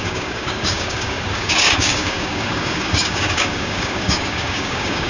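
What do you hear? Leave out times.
Freight train's open gondola wagons rolling past close by.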